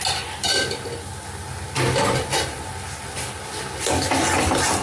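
Spatula scraping and knocking against a metal kadai as a mashed potato filling is stirred: a few separate scrapes at first, then steadier stirring from about four seconds in.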